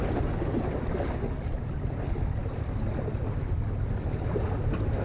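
Steady wind noise on the microphone, a low rumble, over the wash of sea waves breaking against rocks.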